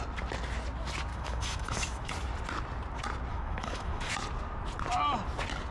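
Pickleball paddles hitting the hard plastic ball in a rally: a string of sharp pops, about one every half second.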